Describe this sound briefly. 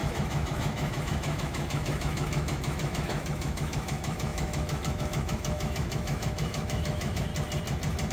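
Motor-driven 9-inch tobacco (khaini) cutting machine running steadily, its blade chopping dry tobacco leaves in a fast, even rhythm.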